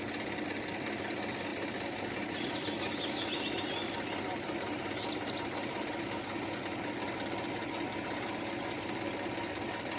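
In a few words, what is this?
motor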